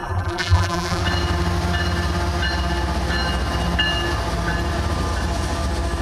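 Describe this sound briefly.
Union Pacific double-stack freight train passing close by, its lead diesel locomotives giving a steady low rumble.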